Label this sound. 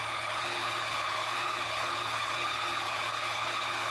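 motorcycle engine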